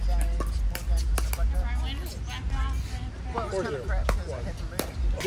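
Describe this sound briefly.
Pickleball rally: repeated sharp pops of paddles striking a hollow plastic pickleball, irregularly spaced.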